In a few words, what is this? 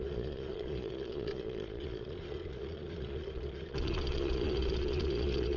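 bicycle tyres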